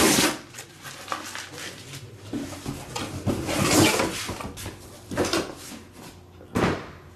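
Intermittent handling noises: short rustling bursts, the loudest right at the start, and a single sharp knock about six and a half seconds in.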